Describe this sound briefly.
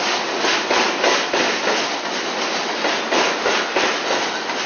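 Q train of R160 subway cars running by on an elevated steel structure, its wheels clicking in a steady rhythm over the rail joints.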